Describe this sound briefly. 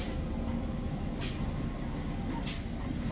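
Kansas City Southern diesel freight locomotives passing close by: a loud, steady rumble of engines and steel wheels on rail.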